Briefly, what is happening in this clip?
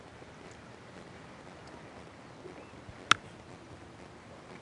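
Four short, sharp clicks over a faint steady hiss.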